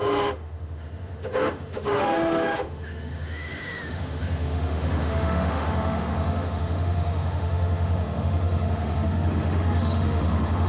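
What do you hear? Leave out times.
SunRail MP32PH-Q diesel locomotive sounding its horn as it approaches a grade crossing: two blasts.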